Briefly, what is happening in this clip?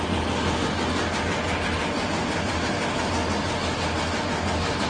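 Diesel engines running steadily just above idle, one of them the Kubota tractor driving the auger, while the auger turns and range cubes rattle through its hopper.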